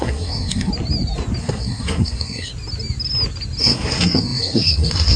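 Small birds chirping in quick, high, repeated notes over a low rumble that grows louder near the end.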